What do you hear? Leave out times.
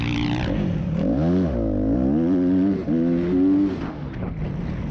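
Dirt bike engine heard from on board while riding a motocross track, its pitch climbing and dropping over and over as the throttle opens and closes.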